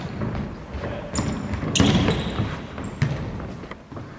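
Faustball being struck and bouncing on a sports-hall floor: several sharp thuds that echo through the hall, the loudest about two seconds in. A few short high squeaks of shoes on the court come in between.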